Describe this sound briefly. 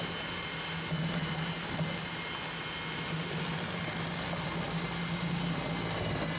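Milwaukee electric mixing drill driving a box paddle through polishable concrete topping in a plastic barrel, its motor running with a steady high whine. The level steps up and down a few times.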